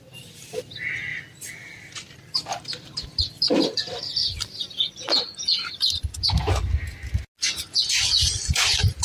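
Bird chirping in short, repeated high calls, starting about two seconds in, with a few sharp clinks of a spoon against a bowl; a low rumble comes in for the last few seconds.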